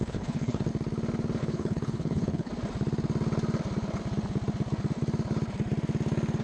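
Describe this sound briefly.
Predator 212 Hemi single-cylinder four-stroke engine on a Coleman CT100U mini bike, running under way at a fairly steady throttle. There are a few brief dips in the engine note.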